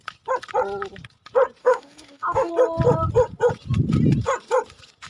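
A dog barking in quick repeated short barks, several a second, from about a second in, with two brief low rumbles partway through.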